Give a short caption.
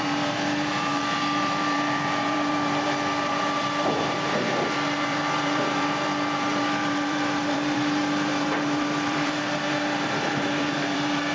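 An FBST-220 milling-sawing line running: its electric-driven cutters and saws and the sawdust extraction fans make a steady hum with a higher whine over it.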